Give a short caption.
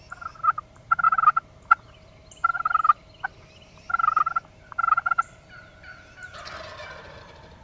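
Wild turkeys calling.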